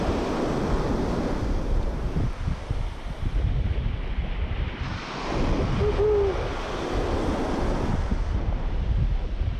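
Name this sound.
ocean waves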